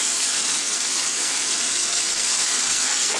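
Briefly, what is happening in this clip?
Beef steaks sizzling steadily in hot oil in a frying pan over medium heat.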